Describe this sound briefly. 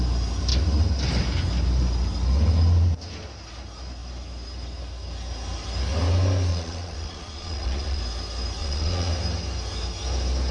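Pontiac G8 GT's cammed, supercharged 6.0-litre V8 running at low speed with a deep, uneven rumble as the car is driven slowly onto a car-hauler trailer.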